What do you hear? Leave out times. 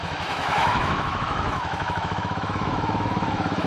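Motorcycle engine running at low speed over a rough, stony dirt road, with knocks and rattles from the bike over the bumps.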